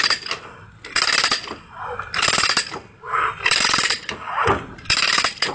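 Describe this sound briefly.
Hand ratchet pipe-threading die cutting a thread into a 2-inch uPVC pipe.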